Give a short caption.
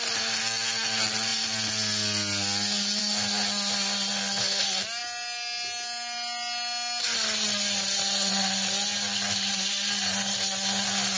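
Mini rotary grinder with a pink grinding stone grinding rust off the steel of a pair of pliers, its motor whining steadily. Several times the sound switches between a clear whine and a louder, harsher rasp as the stone bears on the metal, and the pitch sags a little under load.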